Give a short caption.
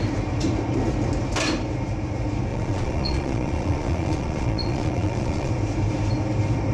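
Steady rumble of a working bakery around a gas-fired clay tandoor, with a few sharp knocks and clatters of handling.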